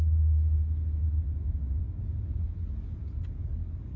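Low rumble of a Ford Fusion heard from inside its cabin as it moves off: engine and road noise, loudest for the first second and a half and then easing. A short sharp click comes right at the start.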